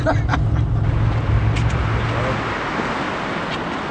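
Engine and road rumble heard inside an older car's cabin as it drives, with a short laugh at the start. The rumble fades out a little past halfway, leaving a plain hiss.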